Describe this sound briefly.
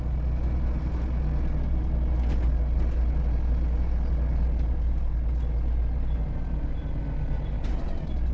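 Onboard a Volvo B7RLE bus.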